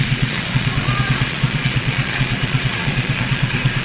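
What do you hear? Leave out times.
Off-road 4x4's engine idling with a steady, fast, low throb that dips briefly now and then.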